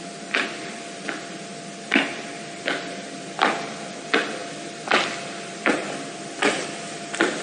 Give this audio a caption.
Bunyi no.15 langkah kaki ver 4
foot steps walking
foot, step, steps, walk, walking